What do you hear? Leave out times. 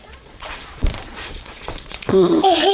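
A young girl laughing.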